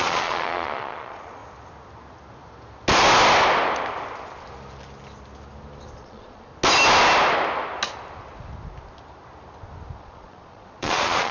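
Four single shots from a 1906 American Eagle commercial Luger pistol in 9mm Luger, spaced about three to four seconds apart. Each is a sharp crack followed by a long fading echo. The pistol cycles every round.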